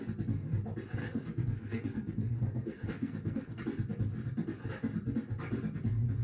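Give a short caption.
Freestyle beatboxing into a handheld microphone.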